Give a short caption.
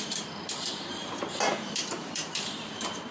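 Metal spoon scraping and clinking against a stainless steel mixing bowl of creamed butter, in quick irregular clinks.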